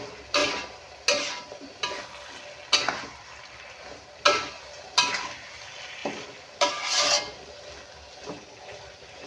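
A metal spatula scrapes and clinks against an aluminium wok, stirring a shrimp-and-vegetable stir-fry in irregular strokes roughly once a second.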